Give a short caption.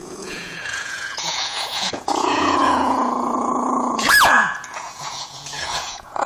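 Miniature pinscher growling in long, rough stretches.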